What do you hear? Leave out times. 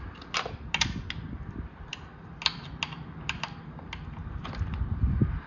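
Small ratchet and socket clicking as it turns the bolts of an aluminium frame-slider bracket.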